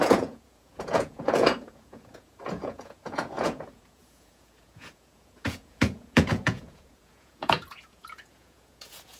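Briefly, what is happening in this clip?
Hand scrubbing rust off a metal tool head: irregular rasping strokes.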